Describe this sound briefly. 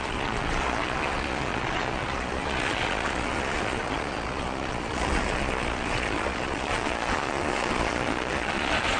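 Sea water washing with wind on the microphone, a steady rush with no engine tone.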